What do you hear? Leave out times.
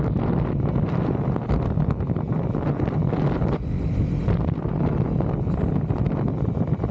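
Honda CRF300L's single-cylinder four-stroke engine running steadily under way, with wind buffeting the microphone.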